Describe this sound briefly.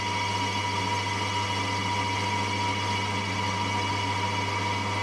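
Metal lathe running under a facing cut across a cast aluminium casting, a steady whine of several held tones with a hiss on top.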